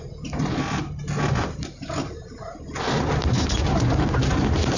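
Off-road 4x4 heard from inside the cabin on a rough gravel track: the engine runs low at first, then about three seconds in a loud, continuous rattle and rumble sets in as the vehicle jolts over the stones.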